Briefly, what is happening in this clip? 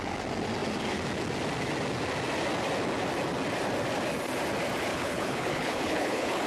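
Container freight train hauled by a Renfe class 335 diesel-electric locomotive passing close by.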